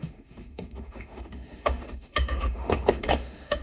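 A utensil clicking and scraping against the plates of a Redmond waffle iron as waffles are pried loose. The clicks are light and scattered at first, then come sharper and faster in the second half.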